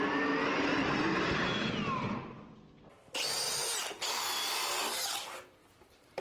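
Cordless hammer drill boring through wood with a 1-inch wood bit under load, its motor winding down about two and a half seconds in. Then the drill motor is run freely in two short high-pitched whining bursts of about a second each, and a short knock follows near the end.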